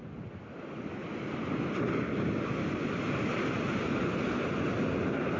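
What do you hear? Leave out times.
Heavy shorebreak waves crashing and washing up a sandy beach, with wind buffeting the microphone.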